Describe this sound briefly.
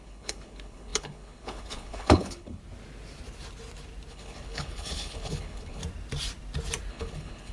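Irregular small clicks, taps and rustling from hands and a tool working around the plastic motor housing of an electric lawn mower.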